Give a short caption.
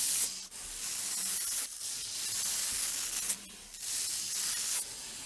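Velcro (hook-and-loop fastener) being ripped apart over and over by two people.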